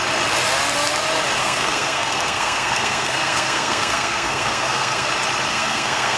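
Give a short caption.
Bucket truck's engine running steadily at idle.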